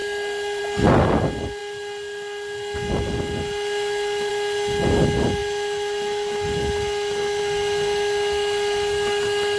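AutoGrandpa 12V handheld car vacuum cleaner running with a steady whine, its hose and nozzle drawn over carpet. Four louder rushing swishes come at about 1, 3, 5 and 7 seconds in as the nozzle sweeps the carpet, the first the loudest.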